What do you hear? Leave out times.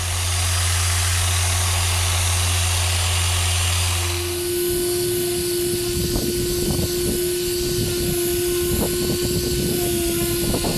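Random orbital sander running against a fibreglass boat hull, sanding the gel coat with a 2000-grit Abralon pad.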